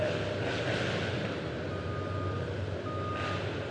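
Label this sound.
backup alarm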